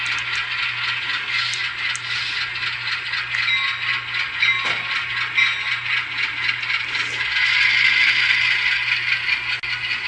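HO scale model ALCO RS3 diesel locomotive rolling slowly along the track, its wheels and gearing making a fine, steady clicking rattle over a low steady hum.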